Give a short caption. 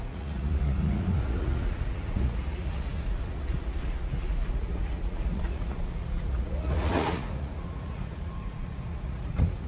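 Steady rush of a fast-flowing, flood-swollen river.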